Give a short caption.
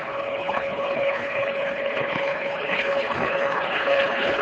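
Radio-controlled model tugboat's motor running with a steady whine while it pulls hard on a tow line, over churning water and wind.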